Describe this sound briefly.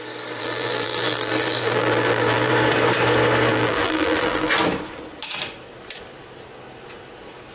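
Metal lathe running with a high whine while a twist drill in the tailstock bores into the workpiece spinning in the chuck.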